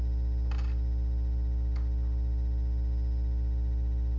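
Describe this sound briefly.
Loud, steady electrical hum: a low buzz with many overtones that never changes.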